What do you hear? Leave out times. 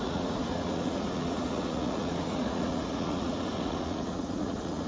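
Snow Peak LiteMax canister stove: butane gas hisses from the opened valve.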